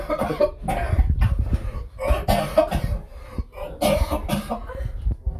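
A man coughing over and over with his head down in a toilet bowl, a run of separate coughs with short gaps, from the burn of the Scorpion pepper hot sauce he has just drunk.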